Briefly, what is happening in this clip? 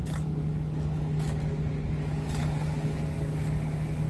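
A steady low engine hum, like an idling vehicle, runs throughout.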